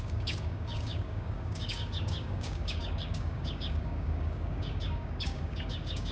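Small birds chirping repeatedly in short high calls over a steady low rumble.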